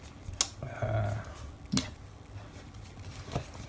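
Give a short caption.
Sleeved trading cards being handled on a playmat.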